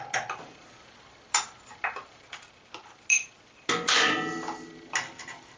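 A series of sharp clicks and clinks from pliers and a ceramic mug handled against the metal fuel line and frame of a small-engine pressure washer. The loudest, a little past halfway, is a ringing clink.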